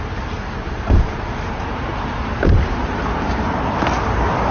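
Car door being shut: a light knock, then two heavy thumps about a second and a half apart, the second the loudest, over a steady outdoor hiss that grows near the end.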